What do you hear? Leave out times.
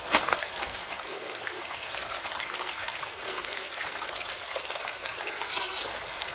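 Small rocky creek trickling steadily over stones into a pool.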